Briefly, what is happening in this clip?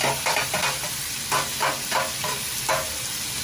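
Sliced pork sizzling in a hot oiled wok, with a metal ladle scraping and knocking against the wok in quick runs as the meat is stirred and spread out.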